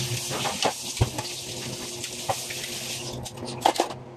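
Kitchen tap running into the sink during washing up, with a few clinks and knocks of dishes. The water shuts off about three seconds in, followed by a couple more knocks as dishes are handled.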